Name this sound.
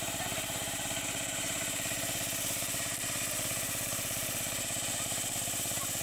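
power tiller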